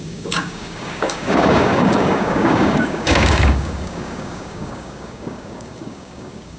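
Thunder with rain: a rumble builds about one and a half seconds in, then a loud deep clap about three seconds in that fades away over the next couple of seconds.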